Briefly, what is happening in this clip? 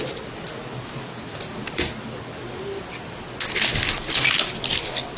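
Plastic packets crinkling and small items clicking against an open metal Altoids tin as its contents are handled. A few separate sharp clicks.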